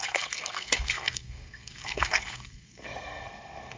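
A hand swishing a stone arrowhead in shallow water to wash the clay off it: splashing and trickling, busiest in the first second and a half, then quieter.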